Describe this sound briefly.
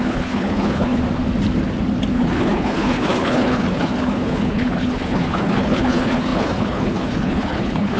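A boat motor runs with a steady, even hum, under wind and water noise.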